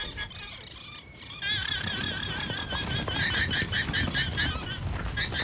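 Guanacos giving shrill, quavering alarm calls: a run of whinny-like trills that starts about one and a half seconds in and comes in quick pulses, the warning that sends the herd running.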